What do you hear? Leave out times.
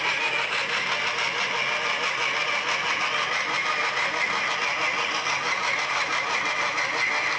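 A few faint clicks.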